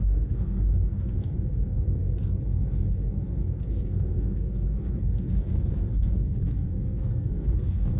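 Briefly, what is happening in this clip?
Steady low rumble of tyre and road noise inside a Tesla's cabin on a wet road, with no engine sound, and faint scattered ticks over it.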